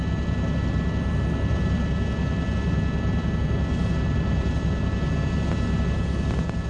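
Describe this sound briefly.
Helicopter in flight heard from inside the cabin: a steady din, with a heavy low rumble under a constant whine of several high tones.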